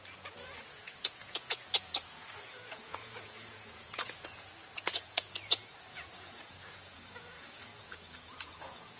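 Sharp plastic clicks and taps from a baby feeding bottle and its cap being handled, in two quick clusters about one and a half and four and a half seconds in, over a steady high-pitched insect drone from the surrounding grass.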